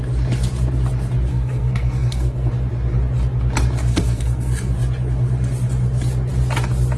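Cardboard product packaging being scratched, rustled and pried at while someone tries to open a tightly sealed box, with a few sharp scrapes and clicks. A steady low hum runs underneath.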